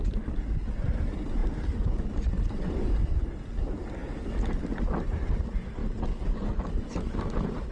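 Wind rushing over the microphone of a mountain bike descending a trail at speed, with rumbling tyre noise and frequent short clicks and knocks from the bike rattling over rough ground.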